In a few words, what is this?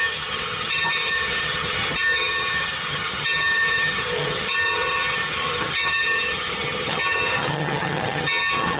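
locomotive bell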